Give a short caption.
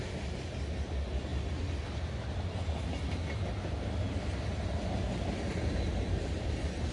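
Freight cars (tank cars and covered hoppers) rolling past close by.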